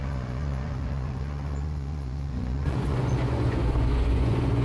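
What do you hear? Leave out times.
Bulldozer's diesel engine running steadily.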